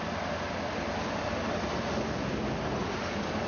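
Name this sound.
street ambience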